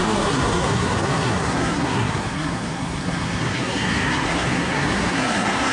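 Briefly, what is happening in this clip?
Steady wash of surf and wind, with wind buffeting the microphone.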